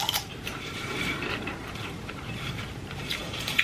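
A person chewing a mouthful of microwave popcorn: irregular soft crunching and mouth clicks, with a few sharper clicks near the end.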